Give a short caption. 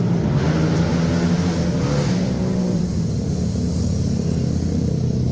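Sport quad engines running hard around a dirt oval, several at once.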